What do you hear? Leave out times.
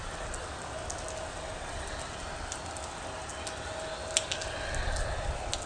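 Steady rain, with scattered sharp raindrop ticks close to the microphone over a low rumble. A faint steady whine runs in the background.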